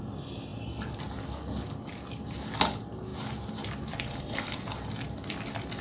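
Chicken pieces being mixed by hand in a bowl of sticky egg, cornflour and spice marinade: soft, irregular wet squishing, with one sharp click about two and a half seconds in.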